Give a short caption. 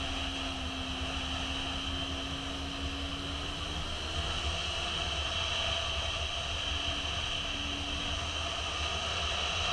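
Motorcycle riding at road speed: heavy wind rumble on the camera microphone, with the engine note running underneath, its pitch drifting up and down as the speed changes.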